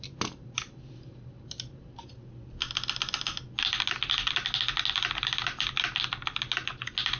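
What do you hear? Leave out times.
Custom mechanical keyboard (Canoe Gen2 aluminium-plate build with lubed, filmed SOHO switches and GMK keycaps) being typed on.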